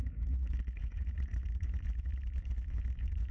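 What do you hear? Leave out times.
Loud, steady low rumble of wind buffeting the microphone of a camera moving fast along a paved path.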